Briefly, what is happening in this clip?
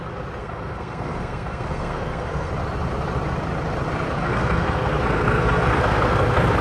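Scania 94D truck's diesel engine running, growing steadily louder.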